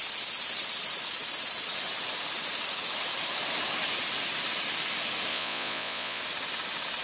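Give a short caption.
Steady hiss of a pump-pressurised water jet from a garden hose spraying about 25 feet.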